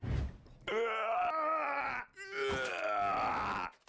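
A voice groaning: a brief sound, then two long drawn-out groans of a second and more each, the pitch wavering, the second one higher.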